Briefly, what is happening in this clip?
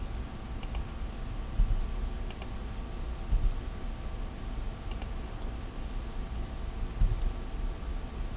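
About a dozen short, sharp, widely spaced clicks from a computer mouse and keyboard, made while routing a circuit board layout on screen, over a steady low hum.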